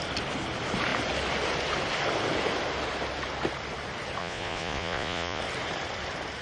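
Small sea waves washing and breaking against a concrete slipway, a steady rush of surf.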